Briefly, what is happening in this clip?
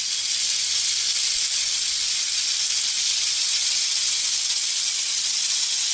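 A steady, high-pitched hiss like static or white noise.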